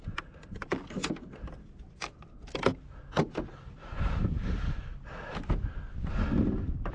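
Sharp knocks and clatter as a large muskellunge is shifted about on a plastic measuring board on a boat deck. A low rumble of wind on the microphone grows louder from about halfway through.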